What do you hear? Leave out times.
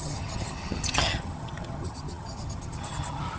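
Marker pen drawing on a whiteboard: a run of short, faint scratching strokes with brief pauses between them as a graph is sketched.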